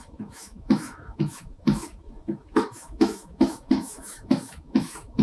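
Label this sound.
stylus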